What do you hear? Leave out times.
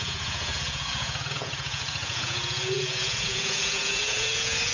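Car driving along: wind rushing over the roof-mounted camera's microphone, growing louder as it goes. Underneath, the engine drones.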